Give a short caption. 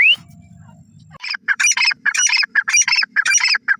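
Grey francolin calling.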